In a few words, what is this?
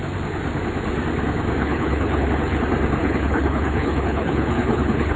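engine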